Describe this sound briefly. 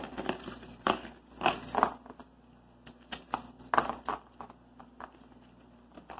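Hands working at the lid of a large cardboard shipping box, picking at and peeling its packing tape: irregular scrapes, taps and rustles on the cardboard.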